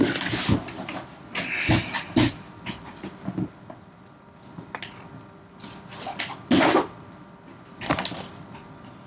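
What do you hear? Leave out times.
Cardboard shipping case being opened and handled: tearing, scraping and rustling of cardboard in irregular bursts.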